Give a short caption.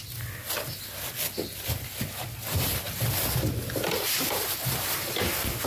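Five-week-old golden retriever puppies moving about in shredded-paper bedding: scattered rustles, scratches and light knocks.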